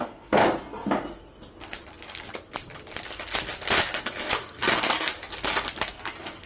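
Trading cards and pack wrappers being handled: irregular crinkling and rustling with scattered sharp clicks, a few louder bursts near the start and in the middle.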